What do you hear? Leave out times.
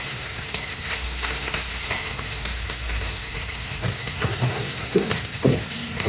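Carrot strips and dried shrimp sizzling in hot oil in a wok as a metal spatula stirs and scrapes them, with a sharp tap of the spatula against the wok now and then.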